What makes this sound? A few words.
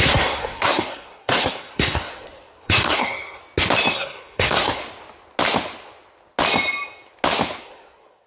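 pistol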